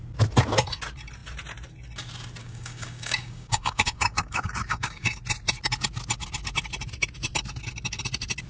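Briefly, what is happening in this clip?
Kitchen knife chopping onion and green pepper on a granite cutting board.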